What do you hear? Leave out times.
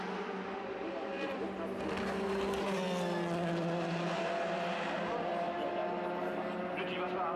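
DTM race cars' V8 engines going by at racing speed, one after another, the pitch falling as each car passes, with steadier engine notes held between the passes.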